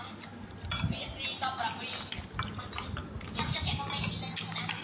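Metal spoon clinking and scraping on a ceramic dinner plate while rice is scooped up, with sharper clinks about a second in, around three seconds in, and near the end.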